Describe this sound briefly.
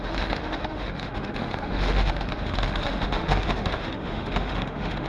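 Wind buffeting the microphone while cycling: a steady, loud rumble without a break, swelling a little in places.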